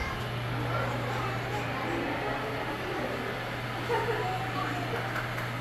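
Indistinct chatter of other visitors in an indoor exhibit corridor over a steady low hum.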